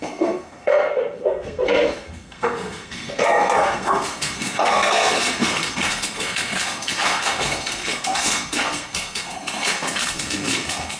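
Dogs' claws clicking and skittering on a hardwood floor as they crowd around at feeding time, with dry dog food rattling in a bowl and a few short whines near the start.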